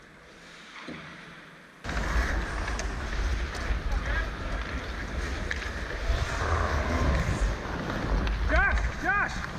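Wind rumbling on a skater-worn action camera's microphone during ice hockey play, starting suddenly about one and a half seconds in and running loud and steady. Two short shouts come near the end.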